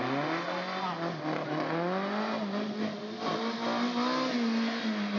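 Modified Autobianchi A112's small four-cylinder engine revving hard as the car is driven round the course. The pitch climbs, dips briefly about one and a half seconds in, then climbs again and holds high.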